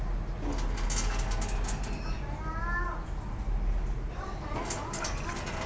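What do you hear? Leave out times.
Water from a kitchen tap running into a small glass and poured into a stainless steel pot of rice, with light clinks and splashes, over a steady low hum.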